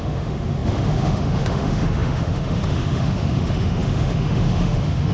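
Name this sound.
car interior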